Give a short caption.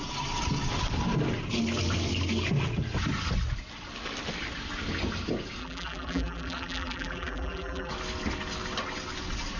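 Running water, steady.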